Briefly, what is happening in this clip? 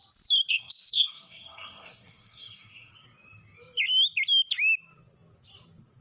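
Oriental magpie-robin singing.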